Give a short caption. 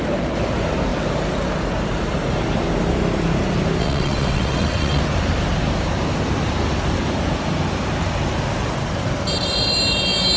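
Busy road traffic: cars, trucks and motorbikes passing steadily.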